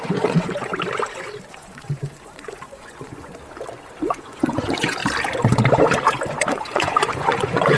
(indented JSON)
{
  "title": "Coz-pors, Trégastel, France - Burping Water in a crack of a rock [Coz-pors]",
  "date": "2019-04-01",
  "description": "L'eau s'écoule dans une petite fissure le long du rocher.\nThe water flows in a small crack along the rock.\nApril 2019.\n/Zoom h5 internal xy mic",
  "latitude": "48.84",
  "longitude": "-3.52",
  "timezone": "Europe/Paris"
}